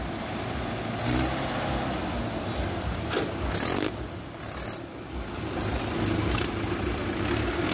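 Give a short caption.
Diesel engines of new Mahindra tractors running at low speed, their pitch rising and falling a little as they pull away.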